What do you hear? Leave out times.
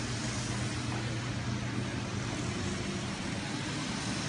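Steady mechanical drone of construction machinery and string trimmers (weed whackers) working outside: a constant low hum with a hiss over it.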